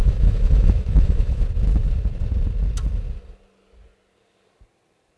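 A loud, irregular low rumble that cuts off suddenly about three and a half seconds in, leaving near silence with a few faint clicks.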